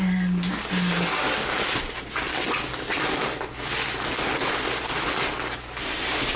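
Hands rummaging inside a fabric backpack: rustling and crinkling of the packed items with short knocks and clicks as things are pushed aside. A brief two-part hum in a woman's voice near the start.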